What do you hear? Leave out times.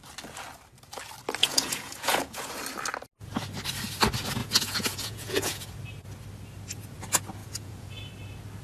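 Slime being pressed, stretched and poked by hand, giving rapid runs of sticky clicks and small pops.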